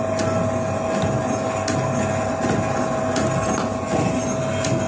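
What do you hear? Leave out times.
Electric mortar-and-pestle grinding machine running with a steady hum, its pestle turning in a steel bowl of paste.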